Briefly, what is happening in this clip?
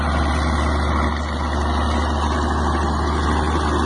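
Diesel engine of heavy farm machinery running steadily: a continuous low engine hum with mechanical noise above it, with no marked revving or changes.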